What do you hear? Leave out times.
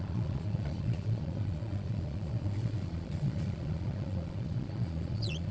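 Steady low rumble throughout.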